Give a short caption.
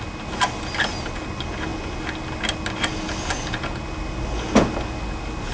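Light, scattered metallic clicks and ticks as a brass carburetor nozzle is threaded by hand into an aluminum Walbro carburetor body.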